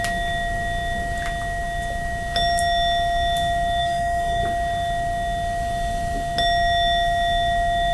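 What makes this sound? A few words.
bell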